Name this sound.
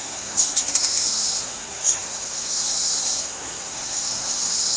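insects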